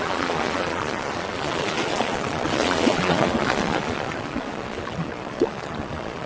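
Rushing noise of wind and water, swelling to a peak about three seconds in and easing off, with a few short blips near the end.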